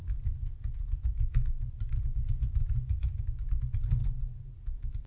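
Typing on a computer keyboard: a quick run of keystrokes that thins out and stops about five seconds in, with a low rumble underneath.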